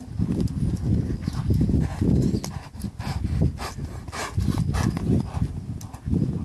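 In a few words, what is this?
horse hooves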